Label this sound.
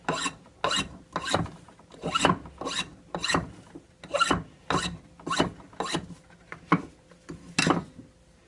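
file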